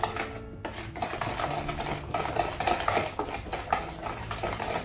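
Wire whisk beating butter, sugar and egg in a plastic mixing bowl: quick, irregular scraping and tapping strokes, about three a second.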